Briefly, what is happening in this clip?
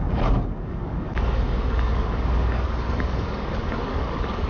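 A steady low rumble of movement.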